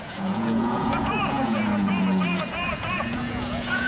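A bull bellowing in long, low, drawn-out calls: one from about half a second in to past two and a half seconds, then another near the end. Men's voices are heard over it.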